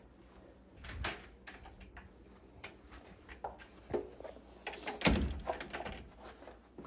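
A door being opened and shut as someone walks through it, with scattered knocks and clicks. The loudest is a single thud about two-thirds of the way in.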